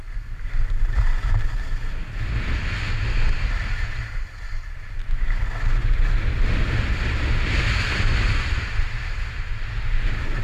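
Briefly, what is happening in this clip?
Wind buffeting the microphone of a skier running down a groomed slope, with the skis hissing and scraping on packed snow.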